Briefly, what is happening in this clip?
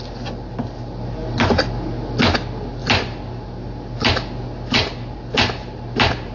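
Chef's knife slicing a cucumber into rounds on a plastic cutting board.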